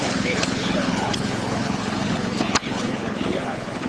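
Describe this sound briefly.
A small engine running steadily.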